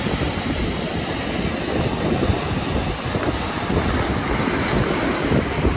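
Wind buffeting the microphone: an uneven, gusty low rumble over a steady rushing noise.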